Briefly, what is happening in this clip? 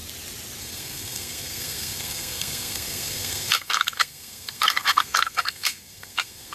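Steady hiss of light rain.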